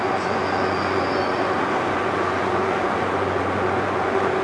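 InterCity 125 (HST) Class 43 power car's diesel engine running as the train pulls away along the platform: a steady drone, with a faint high whine in the first second or so.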